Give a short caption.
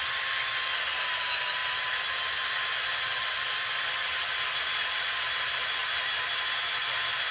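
Cordless drill spinning a step bit through a PVC end cap, enlarging the hole toward 1 1/8 inch.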